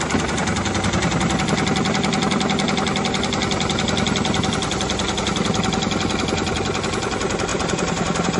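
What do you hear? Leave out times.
Dürkopp Adler heavy-duty sewing head of an automatic CNC belt-sewing machine stitching at speed, a fast steady mechanical rhythm.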